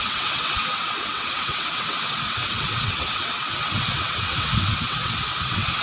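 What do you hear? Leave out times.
Wind buffeting the microphone in uneven gusts over a steady rushing hiss from the distant waterfall.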